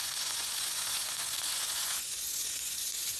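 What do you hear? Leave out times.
Block of raw ground beef sizzling on a hot Blackstone flat-top griddle.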